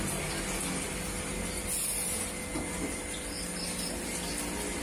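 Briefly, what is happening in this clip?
Submersible aquarium pump running with a steady low hum while water drains out through its hose, with a couple of short hissing bursts.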